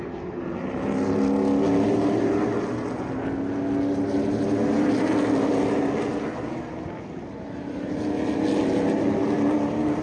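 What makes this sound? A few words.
race car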